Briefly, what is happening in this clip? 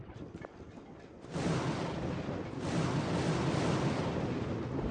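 Thunder in a storm: a low rumble.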